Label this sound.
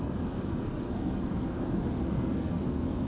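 car interior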